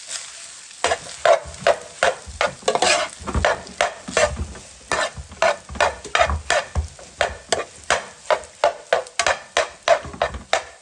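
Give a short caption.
Eggs frying in hot oil in a frying pan, sizzling loudly as they are stirred and scrambled.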